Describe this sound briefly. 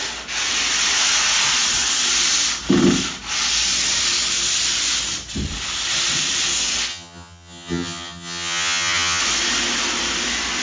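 Dried drywall joint compound being hand-sanded for the finish sanding.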